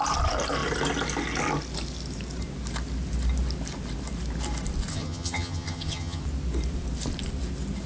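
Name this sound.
squeeze bottle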